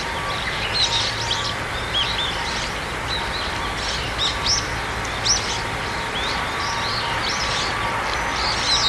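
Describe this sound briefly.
Many small birds chirping and singing over a steady distant background hum.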